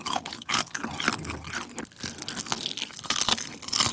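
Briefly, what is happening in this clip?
Close-miked crunching of the crisp fried batter on a BBQ Golden Olive fried chicken drumstick, bite after bite, mixed with chewing.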